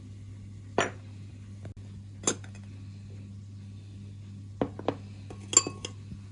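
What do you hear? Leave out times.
A metal teaspoon clinking against small glass spice jars and a glass bowl as spices are scooped and tipped in: several separate clinks.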